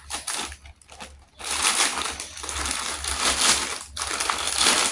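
Plastic mailing bag crinkling and rustling as it is handled and pulled open. It comes in rough patches and grows louder and busier from about one and a half seconds in, with a short lull near the end.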